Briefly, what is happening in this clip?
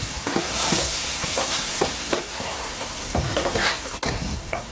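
Wooden spoon stirring and scraping thick besan halwa in a non-stick kadhai, with irregular knocks of the spoon against the pan over the sizzle of the mixture cooking on a low flame.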